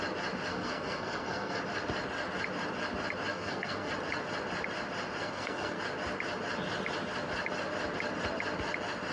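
Short, soft clicks of typing on a smartphone's on-screen keyboard, irregular, about one or two a second, starting about two and a half seconds in, over a steady background hiss.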